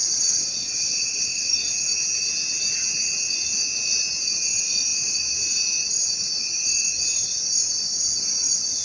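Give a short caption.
Night insect chorus: a dense, steady, high-pitched trilling.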